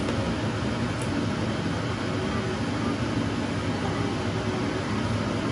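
Steady running-machine noise with a faint hum, unbroken and even in level.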